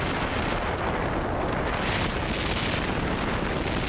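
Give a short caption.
Freefall wind rushing over a skydiver's helmet camera microphone.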